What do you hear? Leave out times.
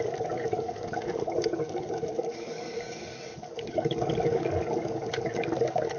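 Scuba diver breathing through a regulator underwater.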